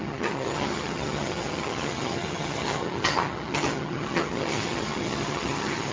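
Steady room noise with a few light clicks and knocks scattered through it.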